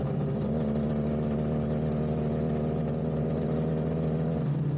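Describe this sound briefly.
Motorcycle engines running at road speed with wind rushing past. The engine note holds steady.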